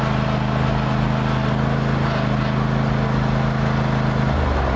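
Small engine running loud at a high, steady speed, then winding down and dropping in pitch near the end as it is throttled back.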